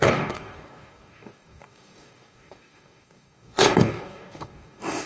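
A Fiskars X27 splitting axe striking the end of a log round twice, about three and a half seconds apart; the second blow lands as a quick double knock. A short, softer scuffing sound follows near the end.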